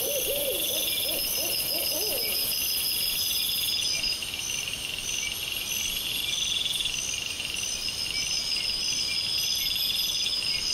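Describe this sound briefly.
Night-time woodland animal sounds.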